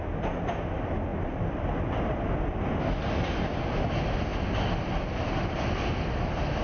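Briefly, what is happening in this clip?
Pullman Standard R46 subway train at a station.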